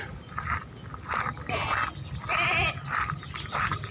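Goats bleating faintly, several short calls with a wavering one about two and a half seconds in: penned goats that aren't happy, calling to be let out.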